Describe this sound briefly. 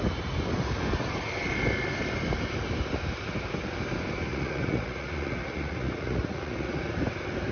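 Motorbike riding through city traffic.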